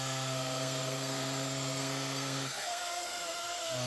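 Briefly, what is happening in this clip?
Milwaukee M18 dual-battery electric chainsaw with a Husqvarna C83 3/8 full-chisel chain cutting hardwood at full speed, its pitch dipping under load now and then.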